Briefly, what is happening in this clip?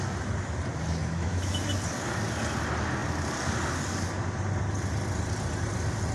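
A vehicle's engine and road noise heard from inside its cab, pulling away in town traffic and growing steadily louder as it picks up speed. Short horn toots and brief high squeaks from the surrounding traffic come through now and then.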